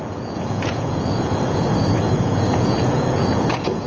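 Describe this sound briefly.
Fire burning with a steady rushing noise and a few sharp crackles, crickets chirping behind it.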